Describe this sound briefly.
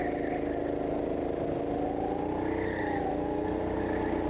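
Go-kart's motor running hard from on board, its pitch rising on the straights and dipping into the corners again and again.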